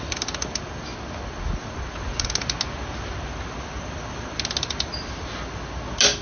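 Matco ratcheting torque wrench on DT466E cylinder head bolts: the ratchet pawl clicks rapidly in three short runs as the handle is swung back between pulls, then two loud sharp clicks come near the end.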